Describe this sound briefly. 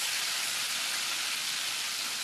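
Tandoori-marinated chicken legs sizzling in hot oil in a frying pan.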